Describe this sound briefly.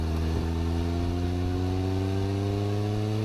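Suzuki GSR750 motorcycle's inline-four engine under way, over wind and road rush.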